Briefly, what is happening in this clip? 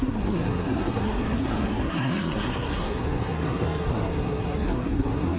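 Vehicle motors running continuously, their pitch slowly rising and falling.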